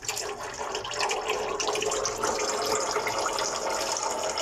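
Gear oil pouring out of a Ford Expedition's rear limited-slip differential in a steady stream: the old oil being drained during a flush meant to cure clutch chatter on turns.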